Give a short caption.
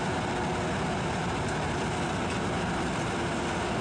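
Rostselmash Don-1500 combine harvester running steadily while harvesting grain: its diesel engine under load together with the header and threshing machinery.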